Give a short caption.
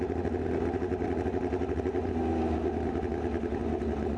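Midget race car's engine heard from an onboard camera in the cockpit.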